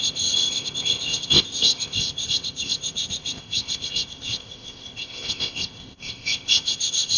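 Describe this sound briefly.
Female ultramarine grosbeak (azulão) repeating a fast run of scratchy, high-pitched notes.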